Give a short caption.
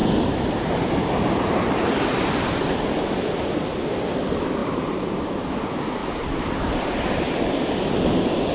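Ocean surf breaking and washing up a sandy beach, a steady rushing wash that swells and eases with the waves, with wind buffeting the microphone.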